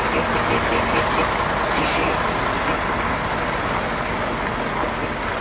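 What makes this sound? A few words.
truck engine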